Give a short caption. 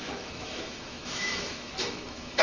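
Clear plastic sheet crinkling and rustling under gloved hands as a gimbap is rolled.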